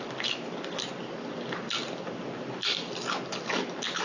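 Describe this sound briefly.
Close-miked chewing of crunchy cheddar and sour cream potato chips.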